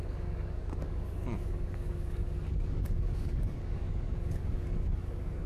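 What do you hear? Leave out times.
Steady low rumble of an idling semi-truck heard inside its sleeper cab.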